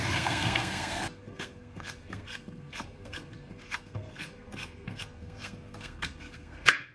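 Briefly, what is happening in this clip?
Tap water running onto kale leaves in a plastic basin.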